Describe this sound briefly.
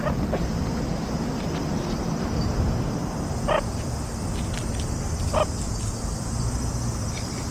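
A few short, sharp animal calls over a steady low background rumble.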